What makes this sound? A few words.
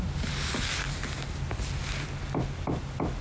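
knocking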